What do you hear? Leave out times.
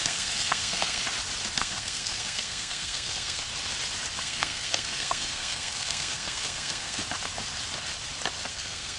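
Beef cubes and vegetables sizzling in an oiled frying pan: a steady frying hiss with scattered pops and crackles, easing slightly as it goes on.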